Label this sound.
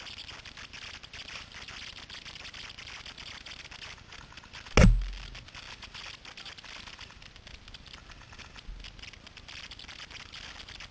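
knock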